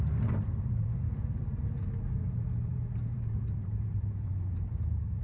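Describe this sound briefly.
1965 Corvette's 327, 365 hp solid-lifter V8 running through side pipes while driving, heard from inside the cabin.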